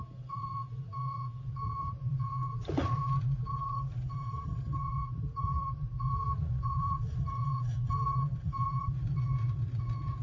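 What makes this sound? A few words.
backup alarm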